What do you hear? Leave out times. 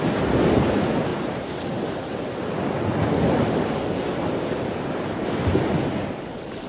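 Underwater scuba breathing heard through a camera housing.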